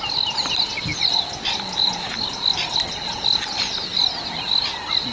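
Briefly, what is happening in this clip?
Chorus of frogs and insects.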